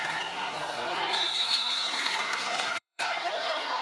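Volleyball rally: sharp slaps of the ball being hit, over shouting voices of players and crowd. The sound cuts out completely for a moment about three seconds in.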